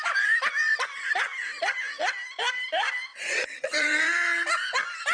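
A person laughing hard: a run of short rising "ha" sounds, about three a second, between longer high-pitched held laughs near the start and about three and a half seconds in.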